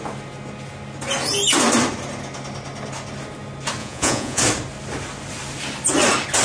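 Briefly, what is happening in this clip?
Bakery deck oven being loaded.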